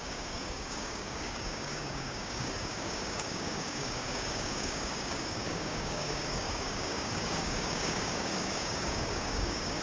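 Whitewater rapids rushing steadily around an inflatable raft, growing a little louder toward the end.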